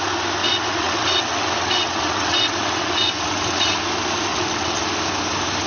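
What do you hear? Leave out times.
Kubota ARN327 rice combine harvester running steadily under load with a constant low engine drone.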